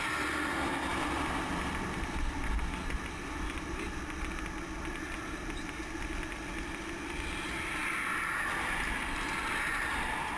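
Cars passing a moving bicycle on a two-lane road, their tyre and engine noise swelling and fading: one goes by right at the start and another near the end, over a steady low noise of riding.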